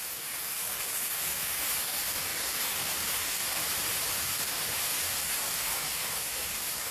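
Small mountain stream cascading over rocks, a steady rushing of water that swells up at the start and fades away near the end.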